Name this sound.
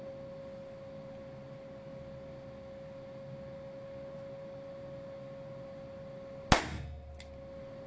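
revolver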